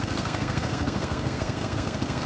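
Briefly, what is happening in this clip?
Single-cylinder diesel engine of a two-wheel hand tractor running steadily as it drives along a rough dirt road, with a fast, even chugging beat.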